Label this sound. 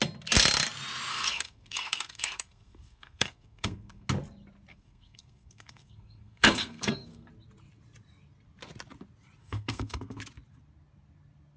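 impact wrench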